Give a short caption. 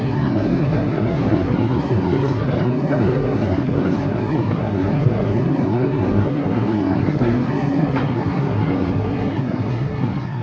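Tank wagons of a freight train rumbling over the rails, with a level-crossing warning signal sounding two alternating notes over and over.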